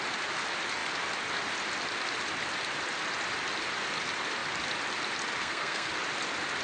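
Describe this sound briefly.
Steady rain falling on leaves and bare wet ground, an even hiss that doesn't let up.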